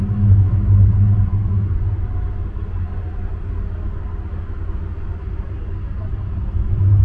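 Tram rolling along, heard from inside the car: a steady low rumble with a hum, quieter in the middle and swelling again near the end.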